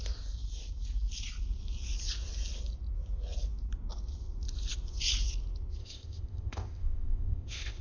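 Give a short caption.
Irregular crunching and crackling noises, short and uneven, over a low steady hum.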